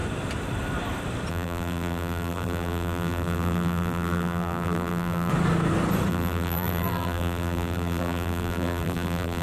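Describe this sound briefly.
Steady outdoor vehicle and traffic noise mixed with indistinct voices.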